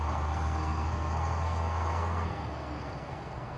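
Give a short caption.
Gardner 6LXB six-cylinder diesel of a Bristol VRT double-decker bus, heard from inside the bus, pulling loudly at steady revs.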